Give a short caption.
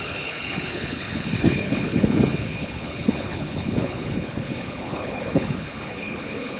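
Gusty wind buffeting the microphone, swelling and falling in uneven surges, with a faint steady high whine underneath.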